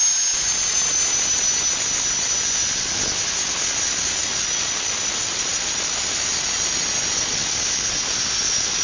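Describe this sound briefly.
Angle grinder grinding a weld bead flush on thin square iron tubing: the rasp of the disc on metal under a steady high whine.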